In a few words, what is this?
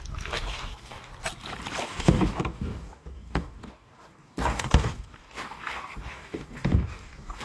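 water splashing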